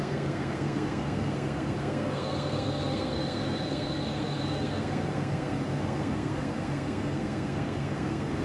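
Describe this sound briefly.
CNC lathe turning a metal shaft with a turret-mounted insert tool: a steady machine hum.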